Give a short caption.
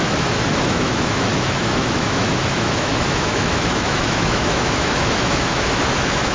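Steady heavy rain.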